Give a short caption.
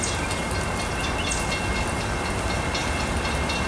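Wet, rainy ambience with a far-off approaching freight train.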